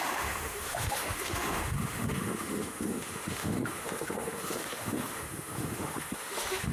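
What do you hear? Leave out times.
Small waves lapping and splashing irregularly against a shallow shore, with wind buffeting the microphone.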